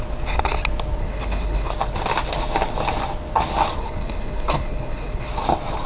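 A padded paper mailing envelope rustling and crinkling as it is handled and its contents are dug out, with scattered small taps and clicks.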